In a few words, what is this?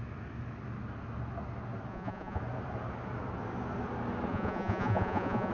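car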